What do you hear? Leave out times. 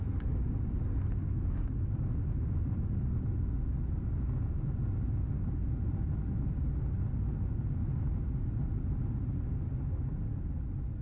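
Cabin noise of a Boeing 777-300ER on its takeoff roll and climb-out: a loud, steady low rumble from the GE90 engines at takeoff thrust and the wheels on the runway, heard from inside the economy cabin.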